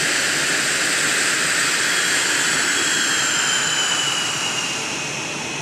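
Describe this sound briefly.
CF-18 Hornet's twin turbofan engines running as the jet taxis: a steady jet rush with high whining tones.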